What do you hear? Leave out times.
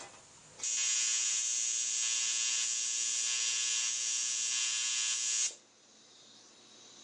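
A few light knocks of sheet metal being handled.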